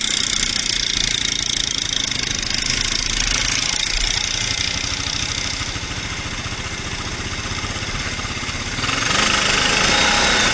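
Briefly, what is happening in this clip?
Single-cylinder engine of a Honda 450 ATV running as it is ridden, with wind hiss on the helmet microphone.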